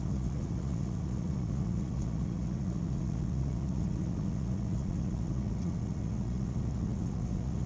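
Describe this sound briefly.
A truck engine running steadily at road speed, heard from inside the cab as a low, even drone.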